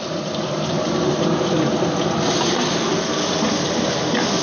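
Garlic paste sizzling in hot oil among fried onions, growing louder as it is spread and stirred in, the hiss turning brighter about halfway through. A metal spatula clicks against the pot a couple of times.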